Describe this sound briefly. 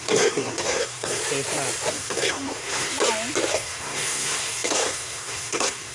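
Beef slices sizzling in a steel wok while a metal spatula scrapes and clanks against the pan in quick, irregular strokes as the meat is stir-fried.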